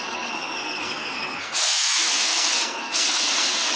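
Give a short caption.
Airless sprayer spraying putty.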